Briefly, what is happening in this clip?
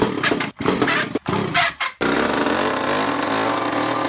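Old Echo two-stroke chainsaw being pull-started: about ten short pulls on the starter cord.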